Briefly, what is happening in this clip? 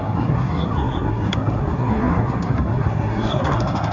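Steady wind rumble on the microphone over open water.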